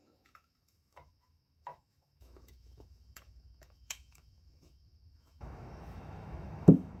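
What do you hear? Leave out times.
Light scattered clicks and knocks of gear being handled.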